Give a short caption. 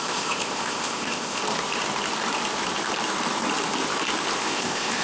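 TT-scale model train rolling past on the track: a steady rattle from the small wheels.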